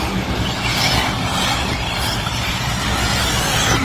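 Radio-controlled off-road buggies racing on a dirt track, a steady mixed noise of their motors with faint rising and falling revs, over a low rumble.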